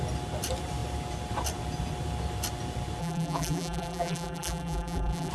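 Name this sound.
clock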